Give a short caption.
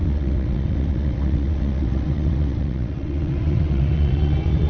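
Boeing 777-300ER's GE90-115B jet engines heard from inside the cabin.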